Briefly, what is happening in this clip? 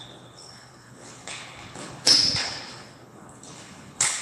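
Steel smallsword blades clinking against each other in a fencing bout, each contact a sharp metallic ping that rings and fades.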